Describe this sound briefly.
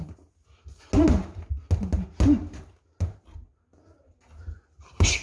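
Boxing gloves striking a hanging heavy bag, about seven punches at irregular spacing, several of them paired with short grunts or sharp exhales from the puncher.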